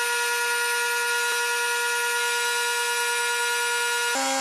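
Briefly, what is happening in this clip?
Skew chisel squealing as it cuts a spinning Alumilite resin pen blank on the lathe.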